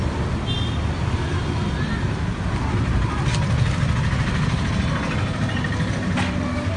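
A steady low rumble of a motor vehicle running, with no clear changes.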